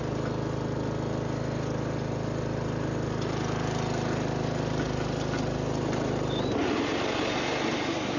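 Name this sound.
riding mower engine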